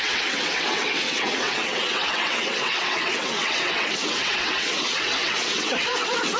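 Pet grooming blow dryer running, a loud, steady rush of air from its nozzle.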